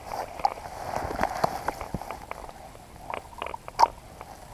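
Scattered light clicks and taps of a spinning rod and reel being handled, with a sharper click about four seconds in.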